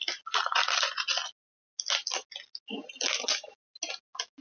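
Crinkly plastic wrapper of a chocolate wafer snack being handled and torn open, in irregular clusters of short crackles with brief pauses between them.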